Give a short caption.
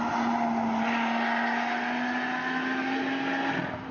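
A blue Lotus Exige sports car's engine pulling hard out of a corner at high revs, its note holding steady and rising slightly.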